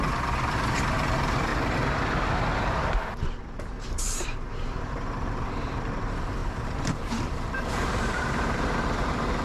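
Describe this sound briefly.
Truck's diesel engine idling steadily close by.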